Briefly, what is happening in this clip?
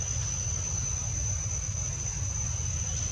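A steady high-pitched insect drone, unbroken throughout, over a constant low rumble.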